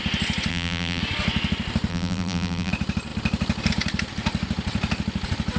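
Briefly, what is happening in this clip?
Small riding-mower engine running steadily at idle, its firing pulses even and unbroken.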